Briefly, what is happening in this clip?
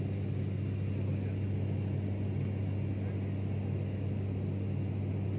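Turboprop airliner's engine and propeller drone heard inside the passenger cabin in cruise: a loud, steady low hum with a deep tone and its overtone, unchanging.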